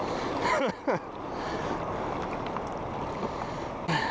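Steady rush of river water against a rocky bank, with wind on the microphone. A short, loud sound with a falling pitch cuts in about half a second in, and a smaller one comes near the end.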